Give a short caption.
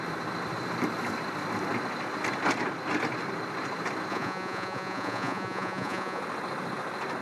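Badger 1085D wheeled excavator's diesel engine running under hydraulic load as it digs soil and loads a dump truck, its note shifting as the arm and bucket work. Short louder clunks and scrapes stand out.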